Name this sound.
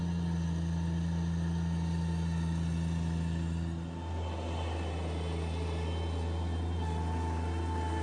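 mini track loader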